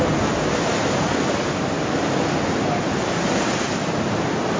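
Heavy sea surf breaking and churning against the rocks at the mouth of a sea cave, heard from inside the cave as a loud, steady rush of water.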